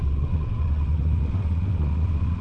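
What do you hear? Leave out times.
Moto Guzzi V7 850's air-cooled transverse V-twin running loud through Mistral short exhausts. The engine cuts in after a moment of silence and pulls along the road.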